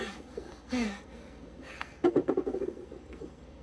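Short non-word vocal sounds: a falling pitched sound about a second in, then a low, rapidly pulsing growl-like sound lasting about three quarters of a second, over light handling noise of plastic toys.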